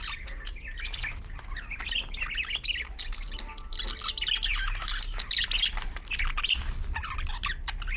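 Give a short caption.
Budgerigar chirping and chattering in short bursts on and off, with a couple of soft knocks.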